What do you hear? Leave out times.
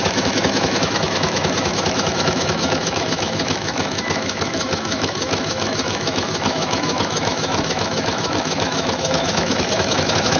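LEGO pneumatic engine running, its valve and cylinder making a rapid, even clatter.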